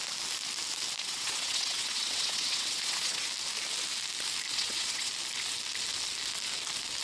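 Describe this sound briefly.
Bacon frying on a hot stone over a campfire: a steady fat sizzle with a few sharp pops.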